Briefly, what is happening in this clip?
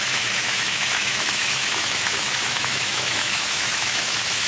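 Chicken pieces sizzling steadily as they pan-fry in a wide paella pan.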